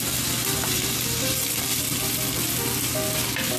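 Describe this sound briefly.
Vegetables and small sausages stir-frying in hot oil in a frying pan.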